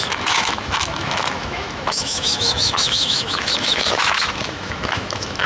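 A person calling a cat with bursts of quick, repeated hissing "pss-pss" sounds, with a few short clicks in between.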